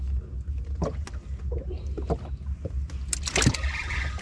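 Sounds aboard a small fishing sampan at sea: a steady low rumble under scattered knocks and clicks against the boat, with a hiss setting in near the end.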